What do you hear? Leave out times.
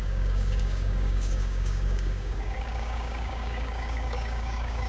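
Narrowboat's diesel engine running at a steady low hum.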